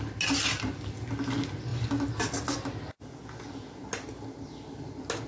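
A slotted steel ladle stirs black chickpea gravy in a steel kadai, with wet sloshing and a few light clinks against the pan. After a sudden cut it is quieter, with a few isolated pops as the thin gravy heats toward the boil.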